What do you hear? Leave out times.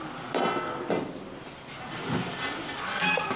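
A metal utensil stirring in a pan and clinking against it in irregular strokes over a faint sizzle.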